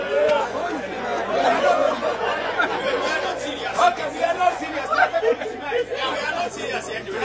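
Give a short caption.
Audience chatter: many voices talking over one another at once.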